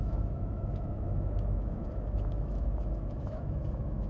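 Steady low rumble of street ambience, with faint scattered ticks above it.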